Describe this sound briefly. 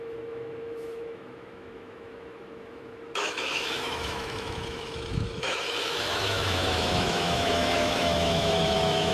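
A faint steady hum.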